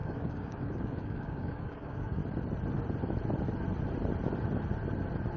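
Wind buffeting the microphone of a camera carried on a moving electric bicycle: a steady, low, fluctuating rumble.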